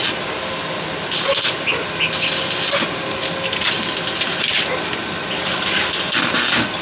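Electric arc welding on a steel railing: the arc crackles and sizzles in about five short bursts, each under a second, with quieter gaps between.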